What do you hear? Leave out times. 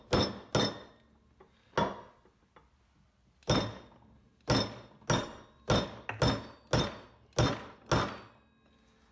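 Hammer blows on a 19 mm impact socket, driving a new wheel bearing into a dirt bike wheel hub.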